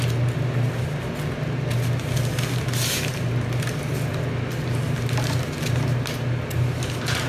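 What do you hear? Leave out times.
Paper and wrapping paper being handled and cut with scissors: scattered rustles, crinkles and snips over a steady low hum.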